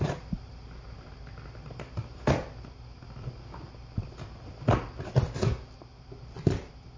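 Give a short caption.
Golden retriever tearing and chewing a cardboard box.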